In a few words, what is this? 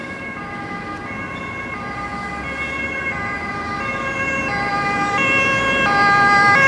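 ambulance siren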